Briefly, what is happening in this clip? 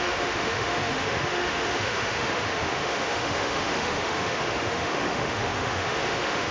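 Steady, even rushing noise with a faint hum in it, from the cooling blowers of an EH200 electric locomotive standing still with its train.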